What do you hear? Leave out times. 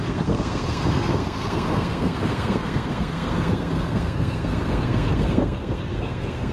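Freight train of autorack cars rolling past close by: a steady rumble of wheels on rail, with irregular clicks as the wheels cross rail joints.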